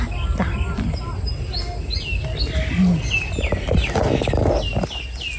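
Bird chirping: a run of short, high chirps, each falling in pitch, over a low outdoor rumble, with a single knock about three and a half seconds in.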